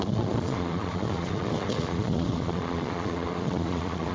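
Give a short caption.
Passenger train running at speed, heard from inside a carriage: a steady, loud rumble of wheels on the rails, with a few sharp clacks scattered through it.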